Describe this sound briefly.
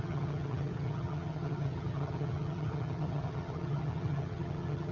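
A steady low hum throughout.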